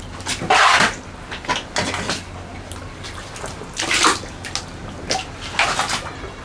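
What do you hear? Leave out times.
Wet flood mud and muddy water being scooped and scraped off a floor by hand: irregular splashing and scraping noises.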